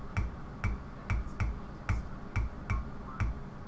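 A run of faint clicks, about two a second and unevenly spaced, each with a dull knock beneath it.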